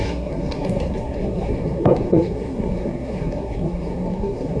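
Two quick sharp knocks about two seconds in, a third of a second apart, as the hot sauce bottle is put back down on the countertop, over a steady low hum.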